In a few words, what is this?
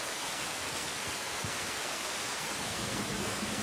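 rain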